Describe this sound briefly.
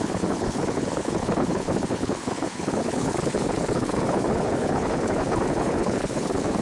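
A 1940 Piper J-3 Cub's 65 hp Continental A65 four-cylinder air-cooled engine and propeller running at takeoff power, heard from inside the open cockpit with wind noise, through the takeoff roll on grass and the climb-out.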